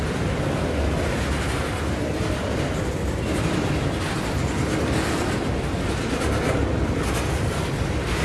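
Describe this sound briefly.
Covered hopper cars of a long freight train rolling slowly past, a steady rumble of steel wheels on rail.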